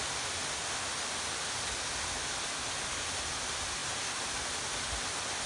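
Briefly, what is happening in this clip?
Waterfall pouring steadily down a rock face into a pool, a constant even rush of water.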